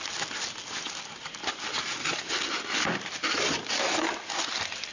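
Cardboard and paper packaging rustling and crinkling as a molded pulp insert is pulled out of a hard disk's box. The rustles come irregularly, with a sharper scrape about three seconds in.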